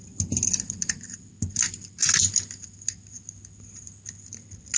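Plastic Lego bricks and minifigures clicking and rattling as the model is handled: a handful of short, scattered clicks and rustles, the loudest about two and a half seconds in.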